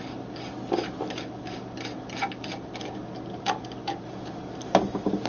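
Scattered light clicks and taps from hands handling the print head assembly of a Datamax O'Neil label printer as it is pressed down onto the roller and closed, with a louder group of clicks near the end. A faint steady hum runs underneath.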